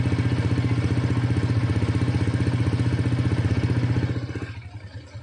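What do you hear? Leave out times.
Honda Click 150 scooter's single-cylinder four-stroke engine idling through an MT8 aftermarket exhaust, heard close to the muffler outlet as a steady, even pulsing.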